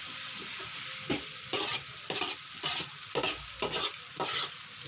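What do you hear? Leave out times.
Rice vermicelli frying in a metal wok with a steady sizzle, while a metal spatula stirs and tosses it, scraping and clanking against the pan.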